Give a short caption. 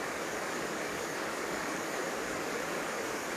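Heavy rain pouring down as a steady, unbroken hiss.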